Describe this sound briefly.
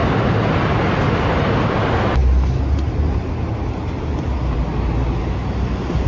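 City street traffic noise, with cars and other vehicles running past.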